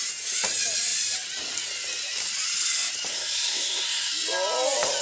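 Lego EV3 servo motors whirring as two sumo robots drive and push against each other, under background voices that grow louder near the end.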